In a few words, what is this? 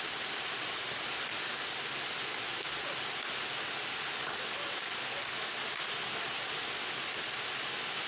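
ice axe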